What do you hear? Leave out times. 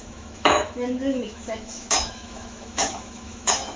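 Steel spatula scraping and clinking against a steel wok while vegetables are stirred.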